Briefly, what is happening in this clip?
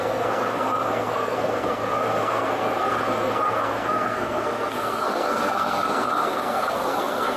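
Techni Intec 612 abrasive waterjet cutting: the 66,000 psi stream gives a loud, steady hissing rush as it strikes the work and the water-filled table.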